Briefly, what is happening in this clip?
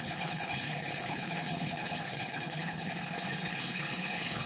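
Battery-equipped Tohatsu V38CS portable fire pump: after a steady low hum and a few clicks.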